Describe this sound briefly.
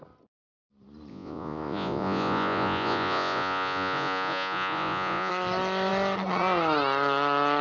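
Rally car approaching at full throttle.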